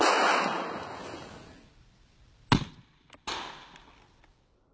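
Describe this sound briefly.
12-gauge shotgun blasts.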